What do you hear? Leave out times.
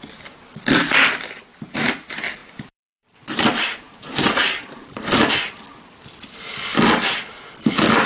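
Kitchen knife chopping an onion on a plastic cutting board.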